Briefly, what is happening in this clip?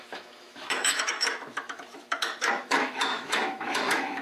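Metal clinking and rattling of a lathe collet being changed in the spindle nose of a South Bend lathe, in three bursts of clatter, over a faint steady hum.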